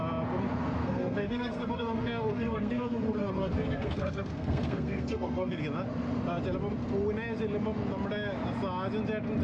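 A man talks throughout over the steady drone of an Ashok Leyland 12-wheel BS6 truck running on the road, heard from inside its cab.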